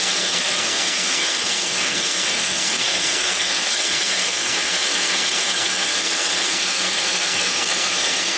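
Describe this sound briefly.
Plasma cutter cutting through a steel wheel rim as the rim is turned, a steady, even hiss of cutting air and metal.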